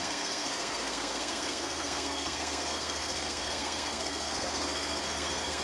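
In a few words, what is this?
diesel engine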